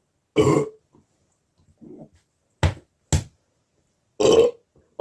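A young man burping after gulping down fizzy cola: a burst of burping just over half a second in and another near the end, with two sharp clicks a moment apart in between.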